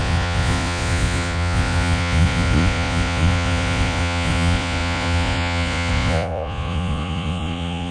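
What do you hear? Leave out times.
Electric motors of a Huina RC excavator whining as it swings its boom and digs with its bucket.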